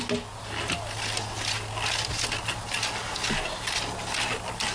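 Two sharp knocks just after the start, then scattered light taps and scuffs as a metal detector is handled and swept over cedar cants, all over a steady low hum.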